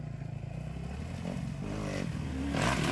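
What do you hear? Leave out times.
Several off-road motorcycles racing past one after another, their engines revving up and dropping off repeatedly, swelling loud as each bike comes close and fading as it moves away.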